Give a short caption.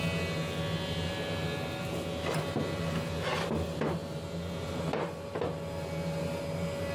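A pneumatic brad nailer firing nails into wooden cabinet panels.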